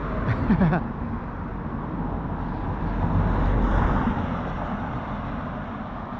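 A car passing on the road, its tyre and engine noise rising to a peak about three to four seconds in and then fading away.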